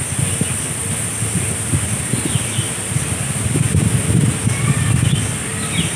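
Outdoor ambience: a steady high insect drone with a few short bird chirps over it, and uneven low buffeting from wind on the microphone, briefly stronger about three and a half to four and a half seconds in.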